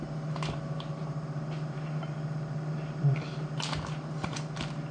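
Scattered light taps and clicks of hands handling food and utensils on a kitchen worktop, a few near the end, over a steady low hum.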